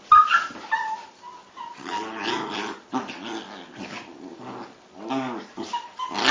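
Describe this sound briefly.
Two Havanese dogs play-fighting, growling, with many short, high yips and whines that drop in pitch, scattered throughout.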